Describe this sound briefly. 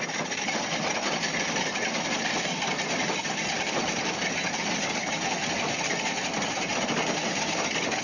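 Excavator drum cutter's rotating pick-studded head grinding into hard rock: a loud, steady rasping with rapid crackling of the picks chipping the rock.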